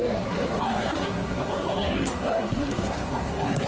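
Open-air football pitch ambience: faint, distant shouts and calls from players, over a low steady outdoor rumble, with a short sharp knock about a second in and another near the end.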